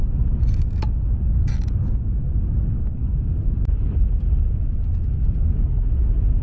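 Cabin noise of a Shinkansen Nozomi bullet train running: a loud, steady low rumble, with a few short sharp clicks about a half and one and a half seconds in.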